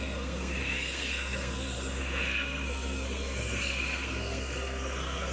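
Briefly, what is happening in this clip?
Portable air compressor running steadily with its engine, while compressed air from a hand-held hose lance blasts dust off the road surface as a loud, wavering hiss.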